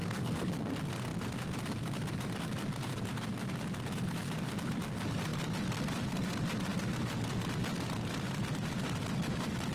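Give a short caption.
Supercharged nitromethane-burning fuel altered (AA/FA) drag racing engine idling loud and steady.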